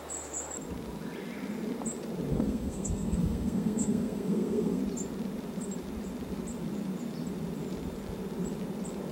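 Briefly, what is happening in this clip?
Forest ambience.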